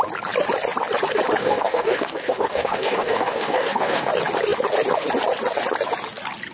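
Water sloshing and splashing in a tub as a hand swishes and scrubs a muddy toy under the surface: a steady, irregular run of small splashes and trickles.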